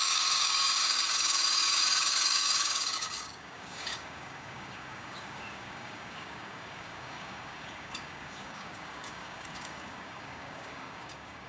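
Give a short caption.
Makita CC301D 12-volt cordless glass and tile cutter, a brushed-motor saw with a slow diamond blade, running with a steady high-pitched whine as it cuts into a thin glass bottle under its water feed.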